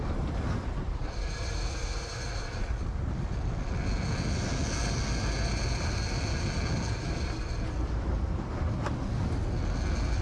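Sport-fishing boat's engines running with wind buffeting the microphone, and a high steady whine that comes and goes, twice for a few seconds and once briefly near the end.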